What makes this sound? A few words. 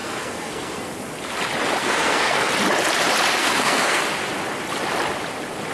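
ocean waves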